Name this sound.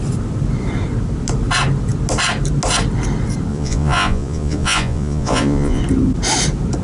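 scratch card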